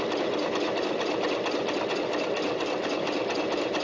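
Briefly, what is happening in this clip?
Toyota Super Jeans J34 sewing machine running steadily at speed, its needle stitching through upholstery fabric and welting cord with a fast, even rhythm of strokes.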